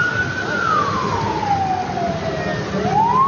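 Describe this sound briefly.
An emergency vehicle's siren wailing over street traffic.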